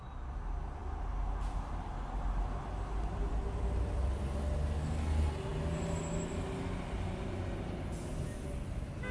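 City street traffic: a heavy vehicle's low engine rumble fades in and holds steady. Near the end comes a brief loud hiss with a pitched squeal, like a bus or truck braking.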